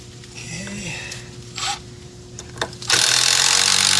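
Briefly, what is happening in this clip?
Cordless power driver driving long screws up through a 2x4 block into a deck joist.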